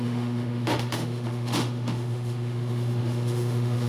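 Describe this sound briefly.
Sharp twin-tub washing machine's wash motor humming steadily as the pulsator churns clothes in soapy water.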